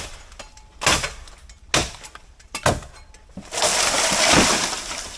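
A blade chopping into a bamboo stalk: four sharp strikes about a second apart. They are followed by about a second and a half of crackling and rustling through dry bamboo leaves and stems.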